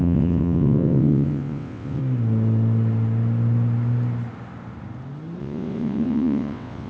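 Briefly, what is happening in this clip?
2005 Acura TL's 3.2-litre V6 running through an aftermarket ATLP quad exhaust.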